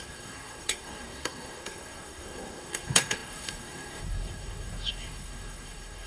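Scattered faint clinks of dishes and cutlery at a table, the sharpest just past halfway. In the second half a short high bird chirp falls in pitch over a low steady rumble.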